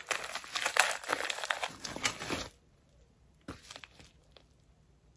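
A small plastic packaging bag crinkling and tearing as it is pulled open by hand, a dense run of crackles for about three seconds. After that it goes quiet, with a brief faint crinkle about a second later.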